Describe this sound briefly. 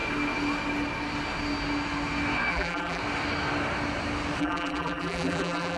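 Jet airliner engines running steadily: a constant hum over an even wash of engine noise.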